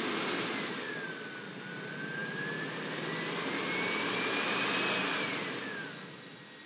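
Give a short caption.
Centrifugally supercharged V8 on a chassis dyno making loaded pulls.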